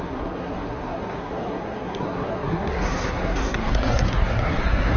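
Surf breaking on a beach: a steady rush of waves that grows louder. About halfway through, a deeper low rumble joins it, with short crackles.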